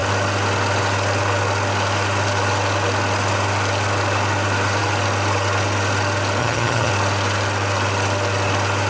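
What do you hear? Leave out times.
Milling machine running with a steady hum, its spindle turning a boring head that cuts a clearance scallop into the face of a metal block.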